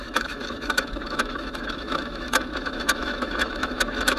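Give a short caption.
Wind rushing over a bicycle-mounted camera's microphone, with the rumble and rattling clicks of the bike rolling over pavement.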